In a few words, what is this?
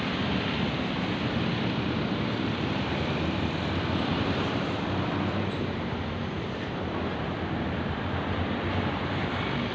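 road traffic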